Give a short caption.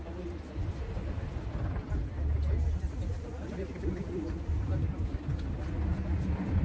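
Steady low rumble of a moving passenger train heard from inside the carriage.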